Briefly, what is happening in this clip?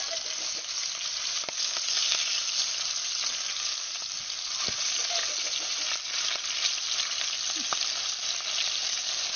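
Breaded fish pieces frying in hot oil in an aluminium frying pan: a steady sizzle, with occasional clicks and scrapes of a fork turning the pieces.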